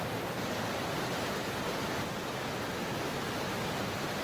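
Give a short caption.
Rushing whitewater, a loud, even, unbroken noise with no other events standing out.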